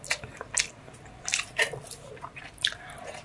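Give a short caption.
A person eating watered rice by hand close to the microphone.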